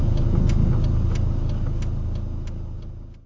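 A car's turn-signal or hazard indicator ticking steadily, about three clicks a second, over the low hum of the idling engine heard inside the cabin. It fades out and cuts off shortly before the end.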